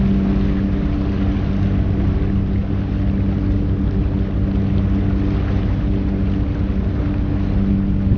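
Passenger ferry's engine running steadily under way, a constant low hum, with an even rush of churning wake water and wind.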